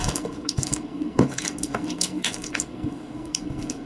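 Hard clear plastic trading-card cases and top loaders clicking and rustling as they are handled and sorted by hand, in irregular small clacks with a couple of sharper clicks.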